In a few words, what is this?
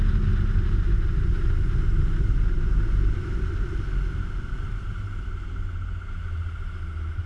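boat motor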